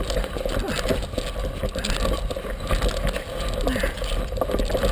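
2011 Torker DX mountain unicycle rolling fast down a rough dirt trail: its knobby tyre rumbles over dirt and rocks, and the frame and camera mount rattle with many irregular knocks and clicks from the bumps.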